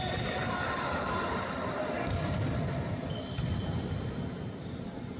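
Volleyball rally in an echoing sports hall: the ball is struck sharply twice, about halfway through and again a second later, with players' voices around it.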